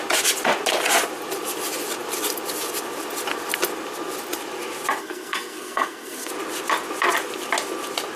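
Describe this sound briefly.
Hands working a ball of roti dough on a wooden cutting board: scattered soft knocks and taps.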